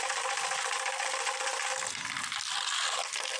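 Fast, continuous metallic rattling from a shaken noise-making pipe, with a steady ringing tone underneath that stops about halfway through.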